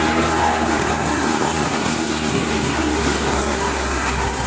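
Mahindra Arjun 605 tractor's diesel engine running steadily under load as it hauls a trailer loaded with sugarcane.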